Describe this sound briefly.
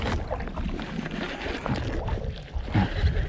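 Water lapping and splashing around a float tube, with wind on the microphone and scattered small knocks and clicks.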